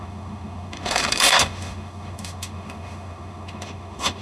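Small cosmetic packaging handled: a short rustle-and-clatter about a second in, then a few light clicks.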